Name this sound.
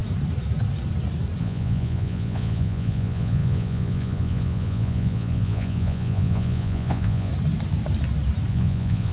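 insects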